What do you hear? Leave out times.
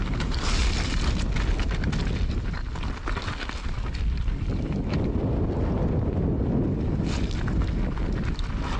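Heavy wind rumble on a mountain bike's camera microphone while riding down a loose rocky trail, with the tyres crunching over rocks and the bike rattling throughout.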